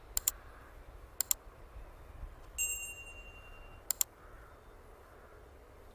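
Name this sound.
jet airliner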